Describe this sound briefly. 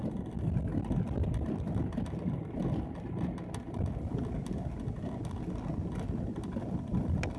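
Chevy S10 pickup's engine and tyre noise heard from inside the cab while driving, a steady low rumble with a few light clicks and rattles.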